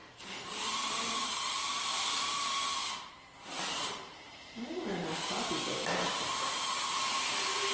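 Electric drive motors of FTC competition robots whining steadily over a hiss as the robots drive. The whine drops out briefly about half a second in and again around three and a half seconds in, then resumes.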